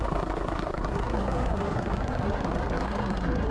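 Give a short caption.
Helicopter running on the ground on its helipad, its turbine and rotor making a loud, steady low hum.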